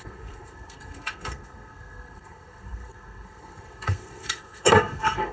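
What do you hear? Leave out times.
Kitchenware being handled: scattered light clicks and knocks.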